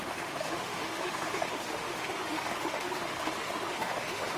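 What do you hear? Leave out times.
Shallow mountain trout river flowing steadily over rocks, a continuous babble of water with many small splashes.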